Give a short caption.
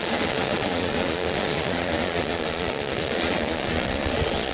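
Airliner engines running loud and steady.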